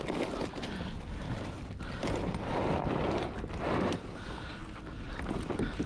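Wind buffeting the microphone and water sloshing around a kayak on the open ocean, with a few sharp clicks and some swells of louder rushing noise.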